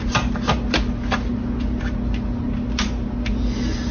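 A deck of tarot cards being shuffled and handled: a quick run of light card flicks and taps in the first second or so, then one sharp snap of a card about three seconds in, over a faint steady hum.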